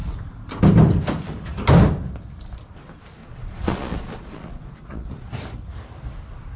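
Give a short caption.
Knocks and clunks of a metal paramotor frame being loaded into a pickup truck bed.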